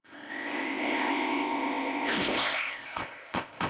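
A power tool motor runs with a steady whine for about two seconds, then a loud rasping burst. About four sharp knocks follow in quick succession near the end.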